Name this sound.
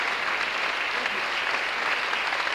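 applause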